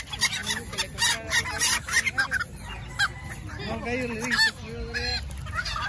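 Chickens and other fowl calling together: many short, sharp calls in the first half, then a few longer pitched calls about four seconds in.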